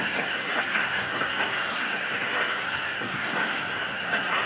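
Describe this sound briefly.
Steady running noise of a passenger coach at speed, heard from an open coach window: rumble and rattle, with scattered clicks of the wheels over the rails.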